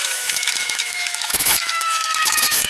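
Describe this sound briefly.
Hand work with a screwdriver on a metal electrical switch box on a wooden workbench: screws backed out and dropped, the cover plate and small metal parts set down, in scattered clicks and clatter.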